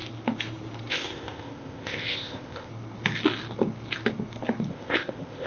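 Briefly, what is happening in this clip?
Spatula stirring thick chocolate sponge batter in a glass bowl: wet squelches and soft scrapes, with light clicks of the spatula against the glass.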